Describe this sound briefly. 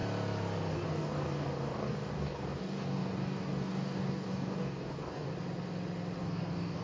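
Yamaha MT-10's crossplane inline-four with an Akrapovic exhaust, heard from the bike while riding: the engine note climbs as it accelerates, peaks, falls away as it slows.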